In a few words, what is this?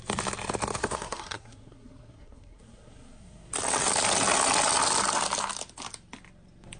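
car tyre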